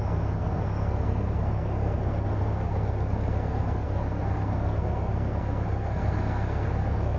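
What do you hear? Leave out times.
Detroit Diesel 8V71 two-stroke V8 diesel in a 1972 Flxible New Look bus idling steadily, a deep, even hum heard from inside the bus.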